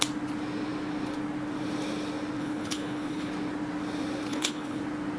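Small scissors snipping through garlic netting stiffened with aluminium paint: a few quiet cuts, each ending in a sharp click, the clearest about half a second, two and a half and four and a half seconds in.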